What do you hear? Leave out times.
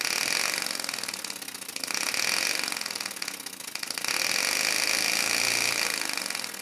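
Small 3D-printed compressed-air engine with two opposed cylinders, running on compressed air and spinning a propeller. It makes a rapid stream of exhaust puffs and propeller whoosh. The sound swells and eases several times as the engine's speed rises and falls.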